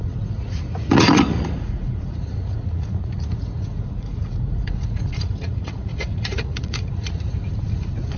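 A loud metallic clank about half a second in, with a short ring, then light metal clicks and rattles of a spanner working on the timing belt tensioner.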